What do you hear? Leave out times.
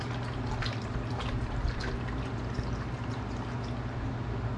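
Engine coolant poured through a funnel into a motorcycle's plastic coolant reservoir, trickling and splashing as it fills toward the full mark, over a steady low hum.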